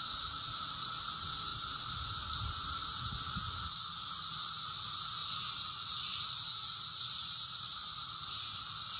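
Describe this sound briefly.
Dense chorus of Brood X periodical cicadas (17-year cicadas), males singing massed mating calls.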